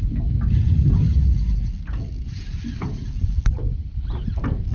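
A light spinning reel worked under load, its mechanism clicking and whirring as the angler fights a hooked bull shark. Low wind rumble on the microphone, strongest about a second in, and one sharp click a little past halfway.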